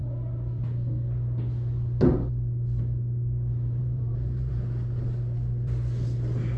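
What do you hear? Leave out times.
A steady low hum.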